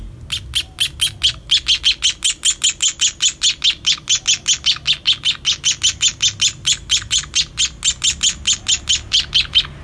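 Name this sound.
sparrow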